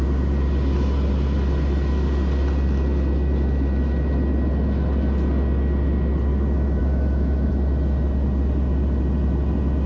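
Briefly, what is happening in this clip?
Cabin drone of a NOAA WP-3D Orion's four turboprop engines in flight: a loud, steady low hum with a few thin, steady high whining tones over it.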